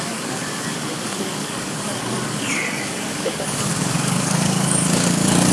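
A motor vehicle's engine humming low and steady, growing louder from about halfway through as it approaches, over a constant outdoor hiss. A single short falling chirp sounds near the middle.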